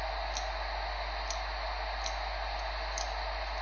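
Steady hiss of FM radio static with no signal coming through, over a low hum. Four light ticks fall about once a second.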